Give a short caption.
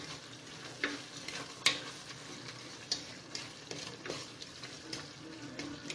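Onion and chicken filling simmering and sizzling in a stainless-steel saucepan as sugar is stirred in with a wooden spoon.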